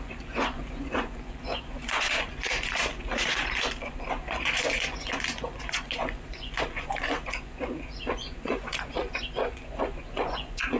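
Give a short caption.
A person chewing and crunching mouthfuls of spicy pork sai-tan salad (pig's uterus) and fresh greens, with many irregular crackles and wet mouth sounds.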